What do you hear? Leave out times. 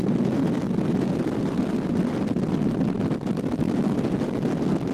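Buell Ulysses XT motorcycle's air-cooled V-twin engine running while riding, mixed with wind rushing over the microphone.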